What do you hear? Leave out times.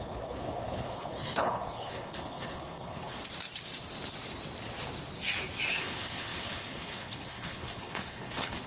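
A bearded axe with a hickory handle strikes a wooden stump target and sticks in it.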